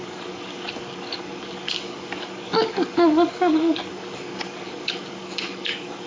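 A person chewing a mouthful of breakfast burrito: soft, scattered wet clicks and smacks of the mouth, with a short wavering hum of the voice about two and a half seconds in.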